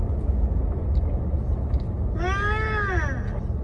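Steady low road rumble inside a moving car, with a young child's high-pitched call about two seconds in, its pitch rising then falling over about a second.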